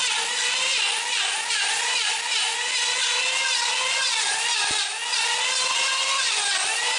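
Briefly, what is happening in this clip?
Electric hand planer running and shaving a curved wooden handrail piece, its motor whine dipping in pitch as the blades bite under load and recovering between passes.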